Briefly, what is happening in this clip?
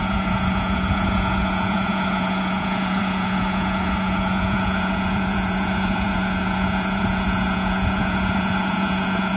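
International 7400 truck's diesel engine running at a steady speed, a constant drone with a strong low hum.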